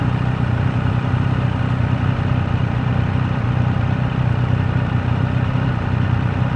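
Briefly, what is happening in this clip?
Triumph Street Triple 765 RS's three-cylinder engine, heard from the rider's seat.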